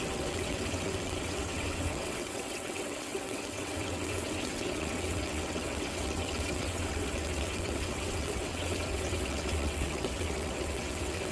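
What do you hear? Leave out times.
Water trickling and splashing down a rock-wall patio fountain.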